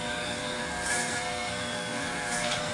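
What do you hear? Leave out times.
Electric barber hair clippers with a plastic guard attached, running with a steady buzz.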